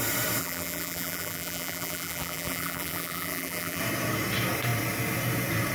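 Toilet tank refilling through a newly installed float-cup fill valve: water rushing and hissing steadily into the tank.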